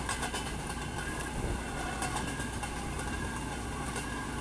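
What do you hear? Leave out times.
Narrow-gauge railway vehicle running along the track: steady engine and wheel noise.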